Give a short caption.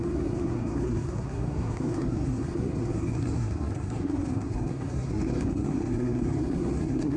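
Quad bike (ATV) engine running steadily as it rides along a rough dirt and gravel track.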